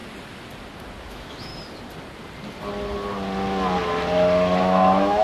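One long, low animal call of about three seconds, starting about halfway through, dipping slightly in pitch and rising again at the end. It sounds over a steady hiss of wind and surf.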